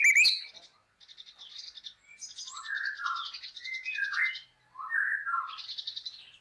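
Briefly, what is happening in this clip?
White-rumped shama singing.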